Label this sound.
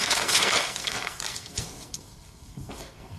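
paper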